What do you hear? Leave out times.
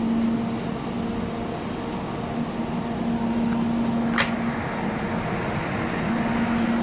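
JR EF64 1000-series electric locomotive pulling its train away from the platform.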